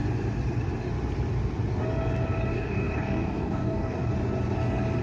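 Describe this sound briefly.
Express riverboat's Volvo Penta diesel running as the boat pulls away: a low rumble with a steady high whine on top.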